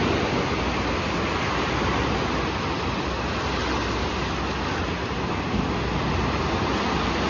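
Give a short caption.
Small sea waves breaking and washing up on a sandy shore, a steady rush of surf.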